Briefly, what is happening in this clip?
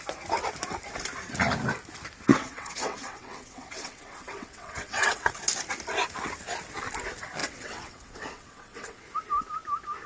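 A dog panting and moving about, with irregular short scuffs and puffs of breath.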